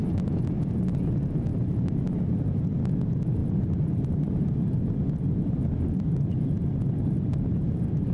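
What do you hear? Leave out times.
Airliner jet engines at takeoff thrust, heard from inside the cabin as a loud, steady low rumble as the plane finishes its takeoff run, lifts off and climbs.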